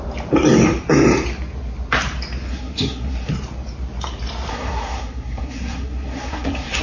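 A man clears his throat twice in quick succession, about half a second in, over a steady low hum; a few faint clicks follow.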